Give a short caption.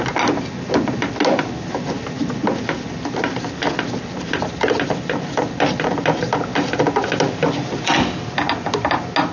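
Phillips screwdriver tightening the captive screws that hold a peristaltic pump to its metal bracket: a run of irregular small clicks and scrapes of the driver and the pump hardware being handled.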